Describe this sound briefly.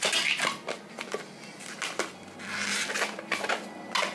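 Inflated latex twisting balloon being twisted and squeezed by hand: a dense run of rubbery squeaks, creaks and rubbing.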